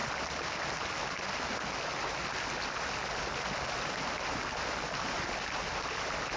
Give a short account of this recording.
Fontanna Museum Techniki w Palac Kultury i Nauki, Warszawa